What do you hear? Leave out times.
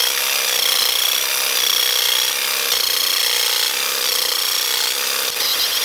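MUSASHI WE-700 corded electric weeding vibrator running with its vibrating blade in the soil, a steady buzz with a high, wavering whine.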